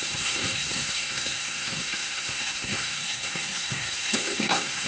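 Chopped onion, green chilli, carrot, curry leaves and mint sizzling in hot oil in a steel kadai as they are stirred, a steady frying hiss. A few sharp clicks of the spatula against the pan come near the end.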